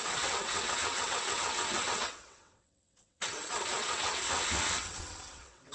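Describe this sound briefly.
Subaru EG33 flat-six being cranked on the starter in two attempts.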